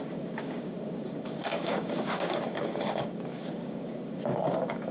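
Handling sounds: a large sheet of pattern paper rustling and a few soft taps on the table, with a louder rustle near the end.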